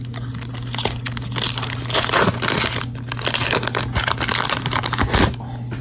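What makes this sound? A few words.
card pack wrapper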